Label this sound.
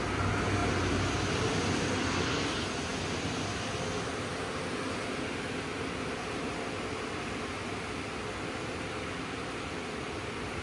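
blower dryer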